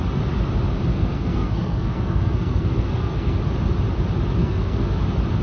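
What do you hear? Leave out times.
Steady road and tyre noise of a car driving at speed, heard from inside the cabin as an even low rumble.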